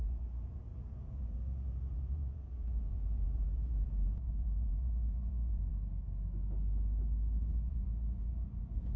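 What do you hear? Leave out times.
Low, steady rumble of a double-decker bus's engine and running gear, heard from inside the moving bus.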